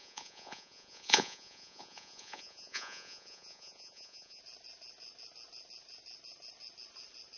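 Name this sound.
snapping sticks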